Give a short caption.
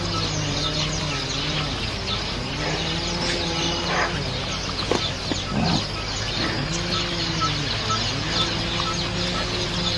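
Birds calling outdoors.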